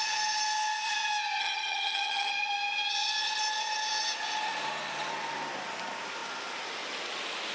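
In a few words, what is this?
steam whistle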